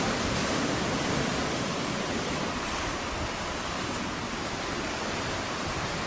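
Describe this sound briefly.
Sea surf breaking on a rocky shore.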